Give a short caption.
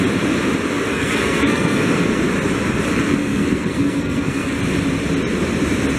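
Freight train of tank and grain hopper wagons rolling past close by: a steady, loud rumble of steel wheels on the rails.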